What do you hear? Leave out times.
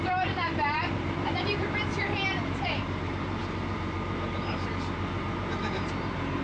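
Lobster boat's engine running steadily under a person talking.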